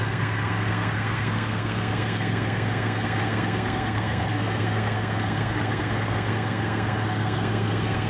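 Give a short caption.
Tecnam P2002 Sierra's Rotax 912 four-cylinder engine and propeller droning steadily in cruise flight, heard inside the cockpit, with a strong low hum.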